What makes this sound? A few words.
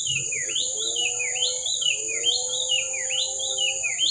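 babbler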